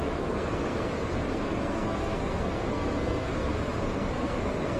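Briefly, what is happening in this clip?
Steady in-flight cockpit noise of a HondaJet: rushing airflow around the windscreen over the even drone of its turbofan engines, with a faint steady whine.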